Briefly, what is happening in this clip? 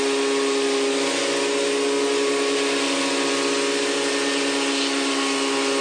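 Pressure washer running steadily, its engine-driven pump giving a constant drone while the rotary surface cleaner sprays water onto wet deck boards with a steady hiss.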